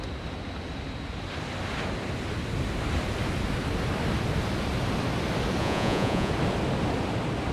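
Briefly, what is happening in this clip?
Machine-made waves of an artificial surf pool breaking and rushing, with wind on the microphone.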